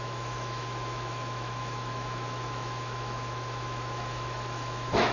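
Steady electrical hum and hiss of the recording's background noise, with a thin steady whine. A single short click or knock comes near the end.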